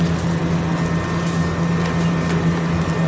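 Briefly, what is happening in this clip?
A steady low machine hum, unchanging throughout, with a few faint soft ticks.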